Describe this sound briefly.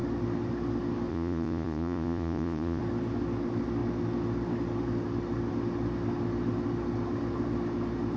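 Steady electric hum of aquarium equipment, holding a few fixed pitches with a low, even rush beneath, unchanging throughout.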